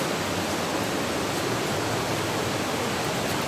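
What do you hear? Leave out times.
Steady rush of a fast mountain stream tumbling over rocks in a gorge.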